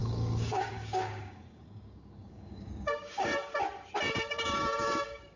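Vehicle horn sounding in a series of short toots: two near the start, then several more in the second half ending in a longer, stuttering blast. A low engine hum runs under the first part and drops away about one and a half seconds in.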